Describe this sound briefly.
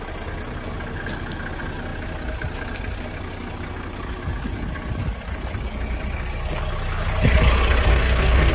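Toyota Coaster HD30's 12H straight-six diesel engine idling steadily.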